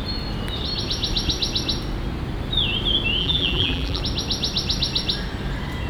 Shuishang Ln., Puli Township - Bird sounds
Bird sounds, Crowing sounds, Morning road in the mountains
19 April 2016, 05:16